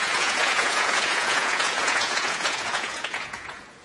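Snooker audience applauding a pot of the blue, the clapping loud at first and dying away near the end.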